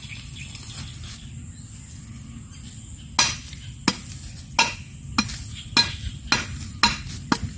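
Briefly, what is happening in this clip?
A machete chopping into a sawn wooden log.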